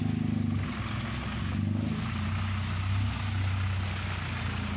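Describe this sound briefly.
Vehicle engine revving hard under load while climbing a slippery, muddy slope on tyres fitted with chains. Its pitch rises and falls repeatedly.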